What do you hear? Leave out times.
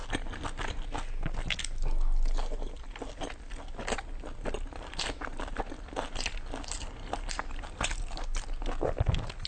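Close-miked eating: a person biting into and chewing soft pan-fried dumplings, with many short mouth clicks throughout.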